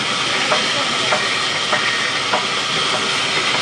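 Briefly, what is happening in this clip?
Large sawmill band saw cutting a mango log: a loud, steady hiss of blade through wood.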